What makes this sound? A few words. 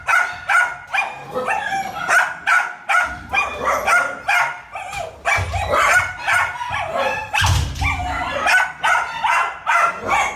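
dog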